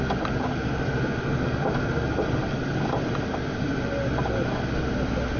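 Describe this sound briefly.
Land Rover Defender Td5 five-cylinder turbodiesel running at a steady engine note as it drives along a rough dirt track, with scattered small knocks and rattles from the bumps.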